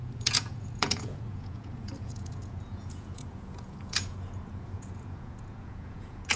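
Small metal bolts clicking and clinking as they are handled and set into the holes of a plastic scooter trunk base: four short sharp clicks spread out, over a low steady hum.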